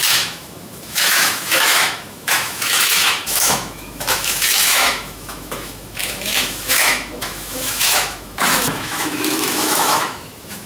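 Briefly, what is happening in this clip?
Wet plaster being spread and scraped onto a wall with a small trowel.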